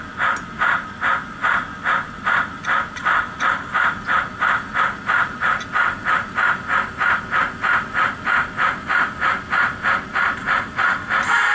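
Steam locomotive sound of a Baltimore & Ohio EM-1 2-8-8-4, from an added sound track: steady exhaust chuffs at about three a second. Near the end a louder steam whistle with several held tones cuts in suddenly.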